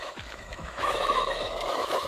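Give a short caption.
A small brushless 4WD RC buggy (RLAARLO 1/14) driving across loose gravel.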